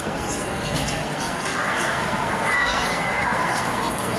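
Scattered short bird chirps over a steady background murmur, with one clearer call about three seconds in.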